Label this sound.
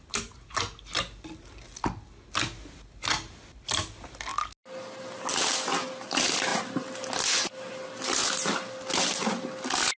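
slime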